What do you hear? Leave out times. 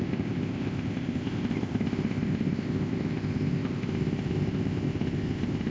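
An engine running steadily at one constant speed, a low, unbroken drone with no revving.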